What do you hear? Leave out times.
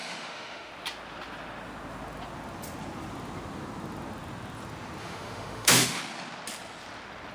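Polish AK-47 underfold rifle firing three single shots.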